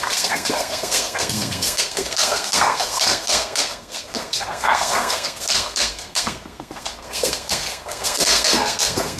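Vizslas and a small mixed-breed dog playing together: dog whimpers mixed with many quick clicks and scuffles of paws and claws on a wooden floor.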